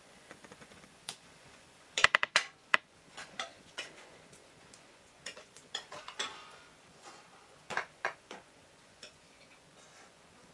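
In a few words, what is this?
ladle and wok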